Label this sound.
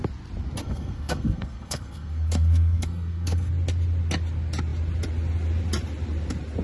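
snow shovel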